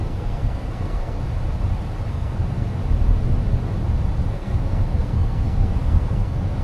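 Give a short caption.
Road and tyre noise inside the cabin of a Chrysler Pacifica Hybrid minivan driving along a road.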